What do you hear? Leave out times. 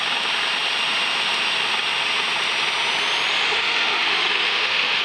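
Cessna 172P's four-cylinder Lycoming engine and propeller at full power on the takeoff roll, heard loud and steady inside the cabin.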